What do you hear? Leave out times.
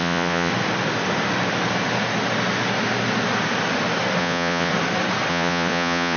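H0-scale model trains running on the layout's track.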